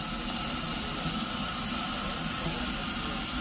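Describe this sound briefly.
Narrow-gauge steam locomotive hissing steam steadily.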